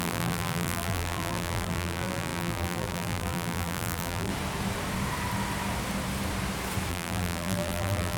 Colchester, Essex, UK - Firstsite 11pm - July 18 2014
Late night recording before a storm, wind blowing leaves around in front of Firstsite Art Gallery, Colchester.
18 July 2014, 23:00